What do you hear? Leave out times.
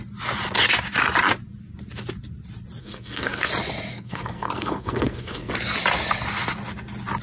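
Paper pages of a spiral-bound sketchbook being turned and rubbed by hand: a series of irregular rustles and scrapes.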